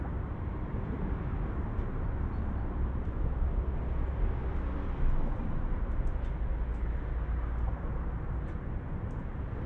a sidewalk just below the driving surface of the Autobahn allows pedestrians to cross the river Hunte. The sound of passing-by cars at high speed dominates the soundscape.
(Sony PCM D50, Primo EM172)